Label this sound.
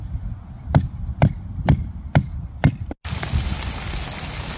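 knife chopping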